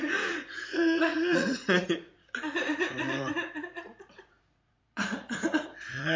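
Young men laughing and chuckling in fits, with a brief complete break a little past the middle.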